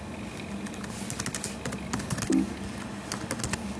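Keys clicking on a computer keyboard in short bursts as a short command is typed, with one louder keystroke about halfway through.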